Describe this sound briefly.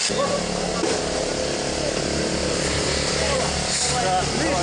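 The small motor of a rescue team's power tool running steadily with a low hum over a rush of noise.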